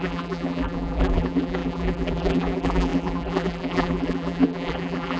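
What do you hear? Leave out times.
Mountain bike rolling over a dirt and gravel fire road: steady tyre crunch and rattle of the bike, with wind on the microphone and scattered sharp clicks.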